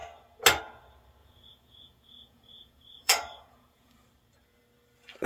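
A few sharp clicks and knocks, with a faint high chirping pulsing about three times a second between them, then a burst of rustling noise near the end.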